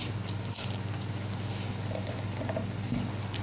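A few light clicks and taps, the sharpest just under a second in, from hands handling things while the alcohol burners under a model Stirling engine are lit, over a steady low hum.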